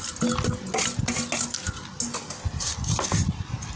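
Scattered light clicks and knocks from handling raw beef ribs and pounded lemongrass paste in a cooking pot.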